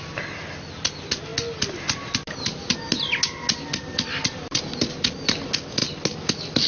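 Stone pestle pounding red onion petals on a flat stone grinding slab (shil-nora): a steady run of sharp knocks, about three or four a second, starting about half a second in and stopping near the end.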